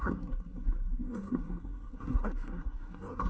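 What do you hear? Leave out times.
Water sloshing and splashing around a small fishing boat, with irregular knocks and a steady low rumble of wind on the microphone.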